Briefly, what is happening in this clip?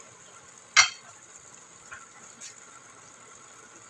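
A wooden spoon knocking against a pot of fettuccine in cream sauce as the stirring stops.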